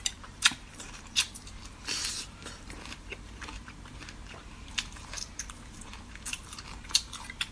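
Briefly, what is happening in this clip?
Ice being bitten and chewed.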